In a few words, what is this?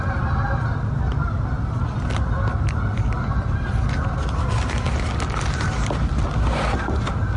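geese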